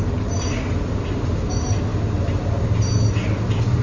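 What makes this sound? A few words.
background noise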